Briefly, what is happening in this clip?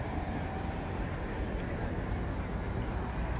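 City road traffic: cars and a motor scooter driving past at low speed, a steady low rumble of engines and tyres.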